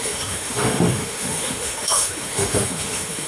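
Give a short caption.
Eating utensils clinking and knocking against bowls and dishes at a hotpot meal.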